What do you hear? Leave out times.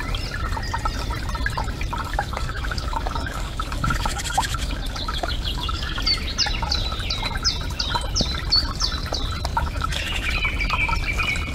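Woodland birds singing and calling in short chirps and trills over a faint trickle of creek water, with one brief low rumble.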